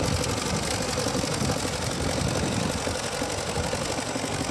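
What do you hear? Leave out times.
Ford 2000 row-crop tractor's engine idling steadily.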